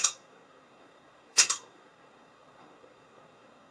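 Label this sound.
dog toy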